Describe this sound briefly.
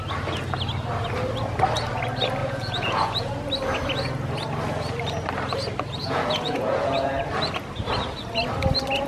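A group of ducklings peeping continuously in short, high, rapid calls, with lower calls mixed in. There are a few sharp, sudden sounds.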